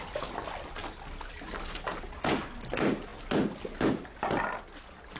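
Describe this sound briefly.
Wet laundry being slapped and scrubbed against the edge of a washing basin, with splashing water.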